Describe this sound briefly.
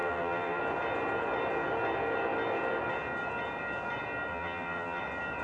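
Railroad grade-crossing warning bells ringing steadily.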